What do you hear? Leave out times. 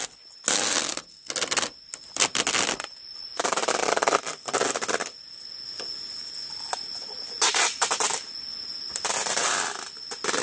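Hands scraping dry soil and crinkling plastic wrap on the ground, in irregular short bursts of scraping and crackling. A steady high tone runs underneath.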